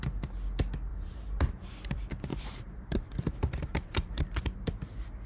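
Keystrokes on a computer keyboard: an irregular run of sharp key clicks that thins out near the end.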